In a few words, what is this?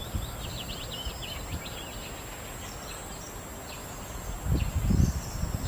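birds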